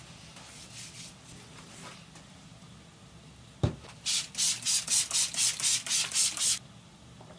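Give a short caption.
Hands handling painting materials over a low steady hum.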